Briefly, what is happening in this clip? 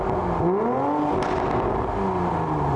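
Toyota MK5 Supra's B58 turbocharged inline-six revved in a string of short blips, each rising and falling in pitch, through a Fi Exhaust valvetronic catback.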